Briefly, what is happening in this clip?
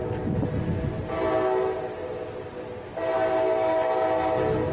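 Brightline passenger train's air horn sounding the grade-crossing signal, a multi-note chord.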